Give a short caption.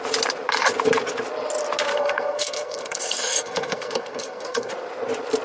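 Irregular clicks, knocks and scrapes of plastic office-chair parts being handled and bolted together with a hand screwdriver.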